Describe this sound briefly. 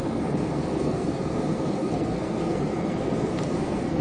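Steady engine and airflow noise of a jet airliner in its climb after take-off, heard from inside the passenger cabin.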